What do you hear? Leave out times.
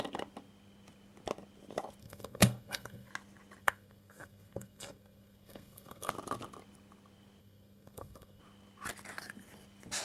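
Plastic surprise-egg capsules handled and opened: a run of sharp plastic clicks and knocks.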